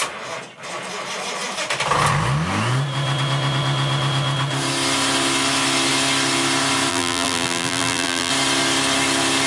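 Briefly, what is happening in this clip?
Sawmill's power-unit engine started by jumping the starter with a screwdriver.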